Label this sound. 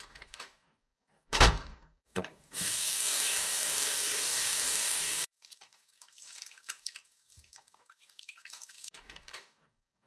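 water tap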